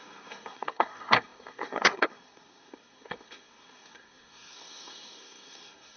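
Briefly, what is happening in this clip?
Handling noise on a desk.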